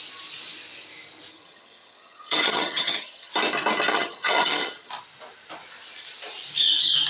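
A metal pot and a steel mesh strainer clatter while bone broth is poured through the strainer into a pot of curry. There are three loud bursts between about two and a half and five seconds in, and a fainter one near the end.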